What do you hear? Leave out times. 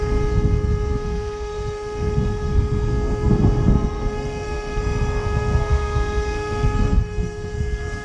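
Electric inflation pump running steadily with a high, even motor hum as it pumps up an inflatable boat's tube, while low wind rumble buffets the microphone at times.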